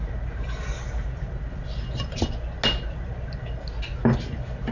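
A short pencil stroke on paper, then four sharp clicks and knocks as a ruler is lifted, shifted and set down on the drawing board. The loudest knock comes just past four seconds in.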